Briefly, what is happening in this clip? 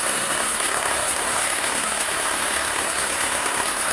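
Cessna 152's four-cylinder Lycoming O-235 engine and propeller running at idle while the plane taxis, a steady unchanging drone with a constant high hiss above it.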